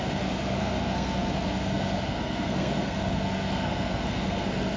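Fire engine's engine running steadily at idle, under a constant hiss.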